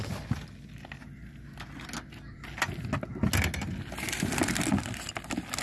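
Handling noise from a hand fiddling with a plastic battery-powered LED camping lantern: scattered clicks and knocks, with a stretch of rustling about halfway through.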